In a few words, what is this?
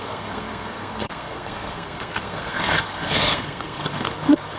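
sewing machine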